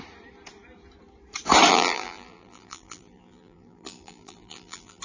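A single pistol shot about two seconds in, with a short echoing tail, followed by a few faint small clicks.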